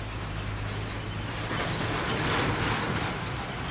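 Slow traffic passing close: a loaded light truck's engine running with a steady low hum, and a swell of road and mechanical rattling noise that builds and peaks about two and a half seconds in as vehicles and motorcycles go by.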